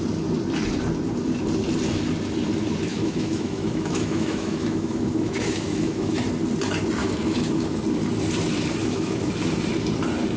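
Metal spatula turning and stirring fish roe and onions in a kadai, with short scrapes and clicks against the pan over a steady sizzling hiss of frying.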